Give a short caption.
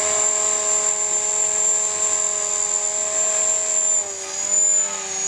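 Radio-controlled model helicopter running on the ground with its rotor spun up: a steady high whine over a lower hum.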